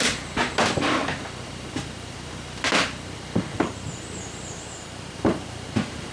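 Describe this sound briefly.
A string of short, sharp clicks and knocks at irregular intervals.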